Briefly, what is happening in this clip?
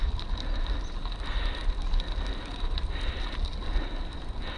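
Bicycle being ridden slowly on a paved lane.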